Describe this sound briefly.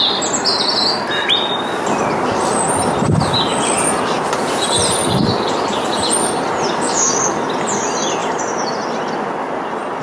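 Small songbirds chirping and calling in short, high-pitched phrases scattered throughout, over a steady background of outdoor noise.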